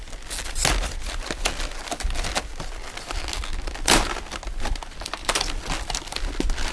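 Doll packaging being handled and pulled open: continual crinkling with sharp cracks and snaps, the loudest about half a second in, midway and near the end.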